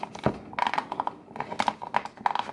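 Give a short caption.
Stiff clear plastic blister packaging being opened, with irregular crackles, clicks and snaps of the plastic coming in clusters throughout.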